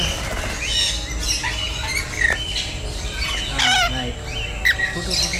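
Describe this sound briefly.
Rainbow lorikeets calling.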